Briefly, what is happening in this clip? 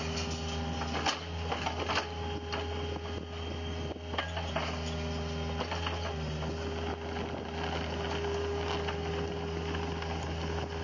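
Takeuchi TB53FR mini excavator's diesel engine running steadily as the machine works its arm and moves on its tracks, with a steady higher hum over the engine note.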